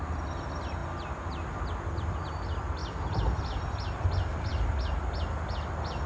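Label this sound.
birds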